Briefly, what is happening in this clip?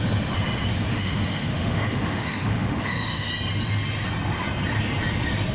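A CSX intermodal freight train's double-stack container well cars rolling past: a steady rumble of wheels on rail, with high-pitched wheel squeals that come and go.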